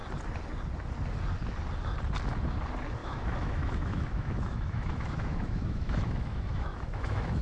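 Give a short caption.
Mountain bike ridden fast down a rough trail: wind buffeting the GoPro's microphone over a steady low rumble from the tyres, with scattered knocks from the bike.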